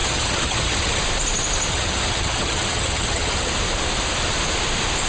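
Wind rustling through the leaves of trees, a steady hiss. A few faint high bird chirps come through it, one a quick trill about one and a half seconds in.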